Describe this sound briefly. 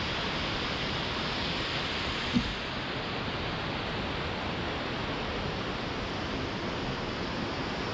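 Steady rush of Ramboda Falls.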